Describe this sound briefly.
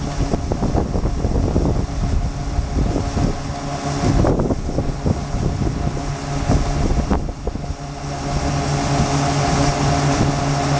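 Steady drone of harvest machinery as the John Deere 7721 pull-type combine runs and augers wheat into a grain truck.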